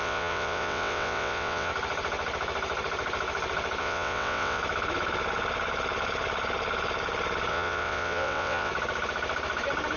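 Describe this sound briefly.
Small stationary engine running steadily, driving a self-priming centrifugal water pump while the pump primes, before water reaches the outlet.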